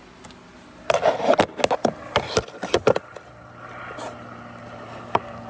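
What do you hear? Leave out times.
Handling noise from a phone and a cardboard box being moved about.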